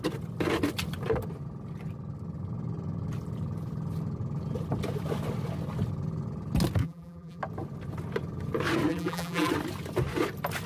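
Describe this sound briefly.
Small boat engine idling steadily.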